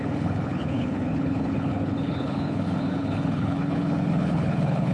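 Auto rickshaw engine running as the three-wheeler wades through flood water, over the rushing splash of water thrown off by its wheels. The engine grows louder from about halfway as it comes close.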